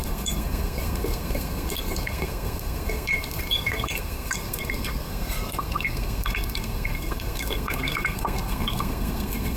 Kostel sv. Jana Nepomuckého Na Skalce byl kdysi založen jako kaplička na původní vinici Skalka. V roce 1691 ji založil na dolním konci Karlova náměstí mniši z nedalekého kláštera Na Slovanech. V roce 1706 bylo při kapli ustanoveno bratrstvo pod ochranou Panny Marie ke cti Jana Nepomuckého, svatořečeného v roce 1729.